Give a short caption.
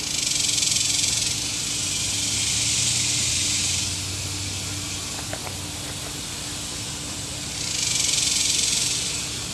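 Outdoor insect chorus, cicada-like.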